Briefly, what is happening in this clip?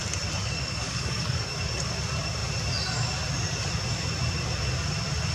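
Steady outdoor background noise: a low rumble with thin, steady high-pitched whines above it.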